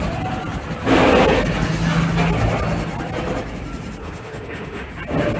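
Colored pencil scratching on paper, a short stroke about a second in and a fainter one near the end.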